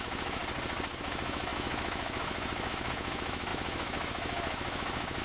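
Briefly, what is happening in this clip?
Portable band sawmill running steadily, its engine and spinning band wheel making a continuous loud mechanical noise with a steady high hiss over it.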